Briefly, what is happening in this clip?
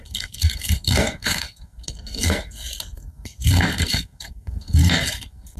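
Kitchen knife chopping vegetables on a wooden cutting board.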